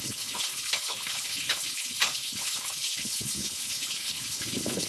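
People chewing and smacking their lips as they eat grilled pig intestine by hand, with sharp wet mouth clicks now and then, over a steady hiss.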